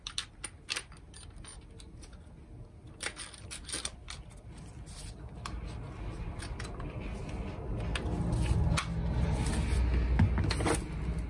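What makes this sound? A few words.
cordless drill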